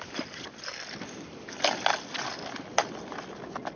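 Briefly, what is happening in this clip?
A series of short, sharp knocks and clicks over a faint background noise.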